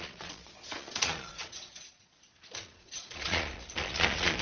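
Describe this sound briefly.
A broken door being rattled and knocked.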